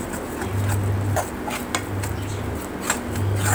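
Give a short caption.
A spatula scrapes and taps around a nonstick frying pan as eggs are stirred and scrambled while they fry.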